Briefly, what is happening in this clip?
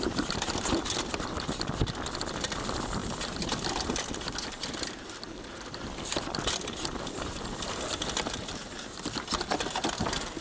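Mountain bike ridden fast downhill on a rough dirt trail: tyres rumbling over dirt and gravel, and the bike clattering and rattling over bumps, heard through wind noise on a chest-mounted camera's microphone.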